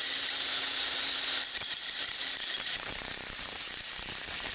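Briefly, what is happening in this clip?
Handheld electric demolition hammer chipping high spots off a concrete wall: a loud, continuous hammering rattle of the bit against concrete, with a steady high ringing.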